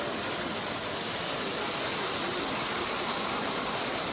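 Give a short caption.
Model train running along the layout's track.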